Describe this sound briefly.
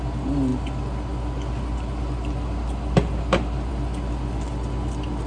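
Metal spoon stirring coleslaw in a plastic tub.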